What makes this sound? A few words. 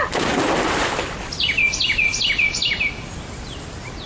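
songbird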